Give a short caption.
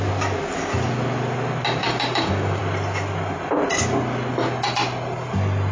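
Kitchen utensils clinking and knocking: a wire whisk and metal mixing bowl tap against a plastic measuring jug as batter is poured and scraped off. There are scattered single clinks.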